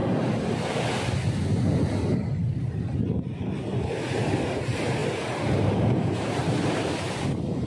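Sea surf washing on a rocky shore, mixed with wind buffeting the microphone. The loud rushing swells and eases every couple of seconds and drops away near the end.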